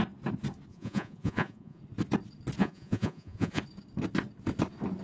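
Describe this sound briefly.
Chef's knife dicing an onion on a bamboo cutting board.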